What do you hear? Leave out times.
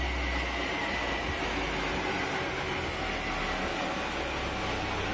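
Tuned 1996 Volvo 850R's turbocharged inline five-cylinder running steadily on a rolling-road dyno, without a rev sweep, mixed with the steady rush of the dyno's cooling fan.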